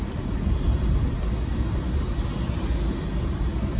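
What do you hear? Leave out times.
Car driving on a wet road, heard inside the cabin: a steady low road rumble with a faint hiss above it.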